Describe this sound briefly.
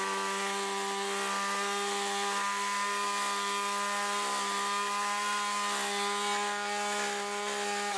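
Homelite two-stroke string trimmer engine running on petrol mixed with about 10% rapeseed oil in place of two-stroke oil.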